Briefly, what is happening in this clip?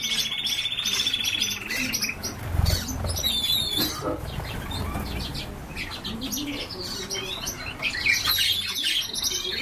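A room of many caged songbirds chirping and calling together.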